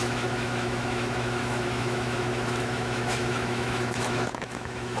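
Hardinge HLV-H toolroom lathe running quietly with the spindle turning and the carriage power feed engaged: a steady even hum, with two short clicks a little past three and a half seconds in.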